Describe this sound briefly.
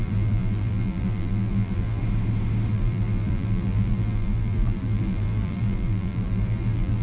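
Steady low rumble inside the cabin of a Boeing 777-300ER taxiing, its GE90-115B turbofans running with a faint steady high whine over the rumble.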